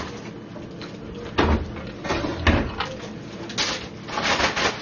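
Two dull knocks on a dining table about a second apart, then a stretch of crackling near the end, amid eating at the table.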